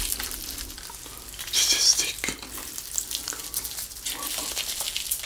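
Crisp Cheetos-crusted cheese stick crackling as gloved hands handle it and break it apart close to the microphone. There is a burst of denser crackling about one and a half seconds in.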